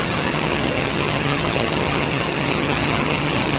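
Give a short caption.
Rain pouring down steadily, an even rush of noise with no separate drops or knocks standing out.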